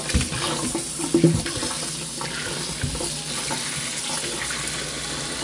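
Kitchen tap running steadily onto mangoes on a plate in a stainless steel sink, with a few light knocks as the fruit is handled under the stream. The water cuts off suddenly at the end.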